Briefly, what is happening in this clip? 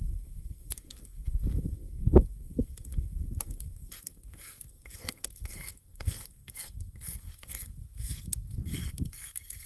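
Irregular crackling and popping as shea butter melts on a fire-heated stone slab.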